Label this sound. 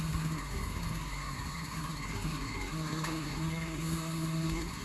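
garbage truck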